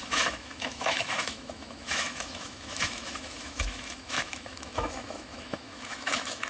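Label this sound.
rustling leaves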